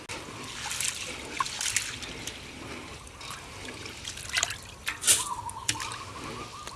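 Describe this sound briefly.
Soaked sticky rice being washed by hand in water in a steel bowl, with soft swishing and light clicks of grains against the metal.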